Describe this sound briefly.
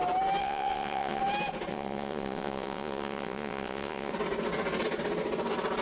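Steam train working uphill, led by a small LMS 1F tank engine: a steady exhaust and rolling rumble.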